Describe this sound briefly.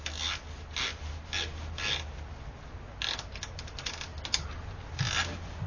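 Cables being handled and pulled through a metal PC case.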